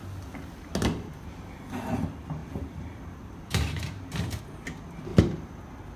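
Glass pot lid with a metal rim being handled and set onto a large cooking pot: a few separate sharp clinks and knocks, the loudest about three and a half and five seconds in.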